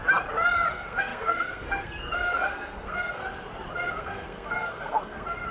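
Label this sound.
goose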